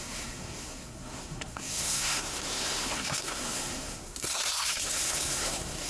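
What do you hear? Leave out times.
Water sloshing and streaming off the mesh of a wire-ringed fishing keepnet as it is worked in the river's shallows, in several rushes.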